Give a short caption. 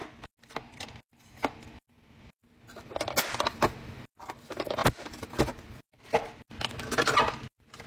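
Packaged snacks being unpacked and set into clear plastic organiser bins: a run of sharp plastic clicks, taps and knocks.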